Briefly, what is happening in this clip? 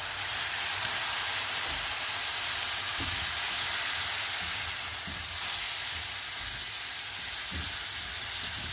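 Oil sizzling in a frying pan with onions, bell peppers, fish and freshly added ground spices, while a silicone spatula scrapes and taps against the pan as it is stirred.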